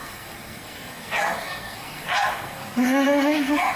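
An unseen dog barking: two short barks, then a longer, drawn-out bark about three seconds in, the loudest of them.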